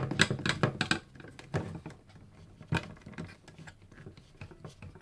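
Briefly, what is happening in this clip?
Irregular clicks, taps and small knocks of hands and tools handling a Mackie MR5 studio monitor during a teardown.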